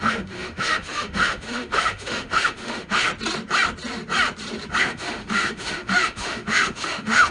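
Hand saw cutting wood in quick, even back-and-forth strokes, about three a second.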